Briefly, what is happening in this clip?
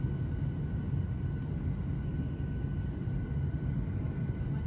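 Cabin noise of a twin-engine jet airliner heard from a window seat beside the wing while descending on approach to landing: a steady heavy rumble of engines and airflow with a thin, steady engine whine over it.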